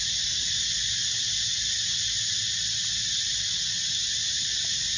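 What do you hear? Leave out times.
Dense chorus of insects in the trees: a loud, steady, high drone that keeps on without a break or change.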